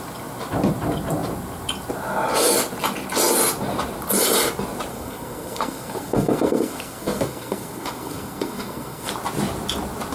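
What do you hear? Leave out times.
Close-up eating sounds: chewing and mouth noises with light clicks of chopsticks and dishes.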